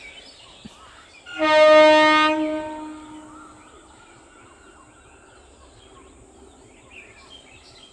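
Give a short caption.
Birds chirping over a steady high-pitched whine.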